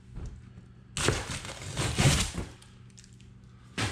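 Packing tape being ripped off a cardboard box, tearing the board's surface: one long rip lasting about a second and a half, then a short sharp rip near the end.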